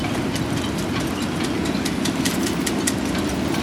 Lisbon, Belém, marina - masts in the wind - take two
another recording of the complex jiggling and clanging of the boats rigging in the marina.
Lisbon, Portugal, 27 September 2013, ~13:00